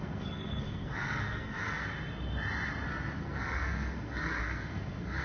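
A crow cawing repeatedly: six harsh caws about a second apart.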